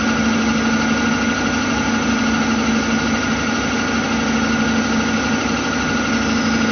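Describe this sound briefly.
CNC milling machine spindle running at a steady speed, spinning a small workpiece in its collet for lathe-style turning: a steady machine hum with a constant high tone over it.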